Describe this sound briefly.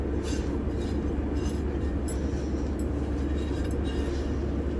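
Metal palette knife smoothing whipped cream onto a cake, heard as a few faint, soft scraping strokes over a steady low hum.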